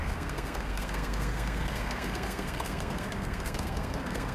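Computer keyboard typing: a quick run of light key clicks, with a low steady hum underneath.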